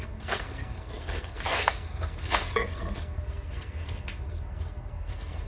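Pruning shears snipping the tree's stems several times, with a longer rustle of foliage about one and a half seconds in, over a steady low hum.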